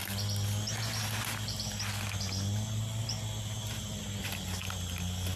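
Forest ambience: insects calling in several steady high tones over a low steady hum, with a few short sharp clicks.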